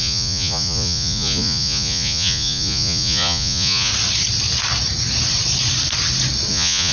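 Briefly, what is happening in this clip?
Steady high-pitched chorus of insects in riverside tropical vegetation, a continuous shrill drone.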